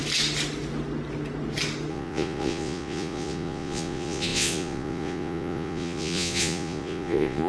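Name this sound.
kale leaves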